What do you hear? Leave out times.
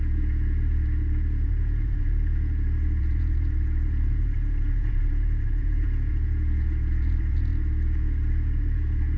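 Mariner outboard motor running steadily as the small cruiser moves along under way, a constant low engine hum with no change in pitch or level.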